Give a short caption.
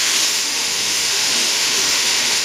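Sliced onions bubbling in liquid in a large aluminium stockpot, a steady hiss of simmering.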